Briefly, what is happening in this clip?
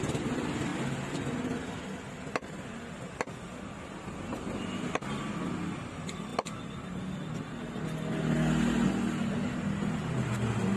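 Heavy knife chopping fish on a wooden log chopping block.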